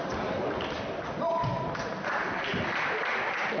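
Table tennis rally: the celluloid ball clicks sharply off bats and table several times. About halfway through, after the point ends, applause comes in as a steady patter.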